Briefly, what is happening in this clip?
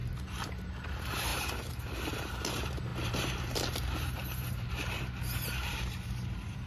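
Axial Capra RC rock crawler's electric motor and drivetrain whirring as it crawls over rocks.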